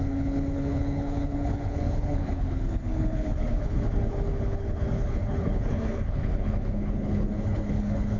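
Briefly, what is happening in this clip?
BMW E30 race car's engine heard from inside the stripped cabin, running hard on track.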